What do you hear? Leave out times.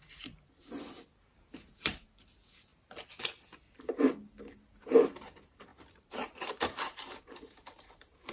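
Paper placeholder notes and a plastic binder pocket rustling and crinkling as they are handled, with a few sharp clicks.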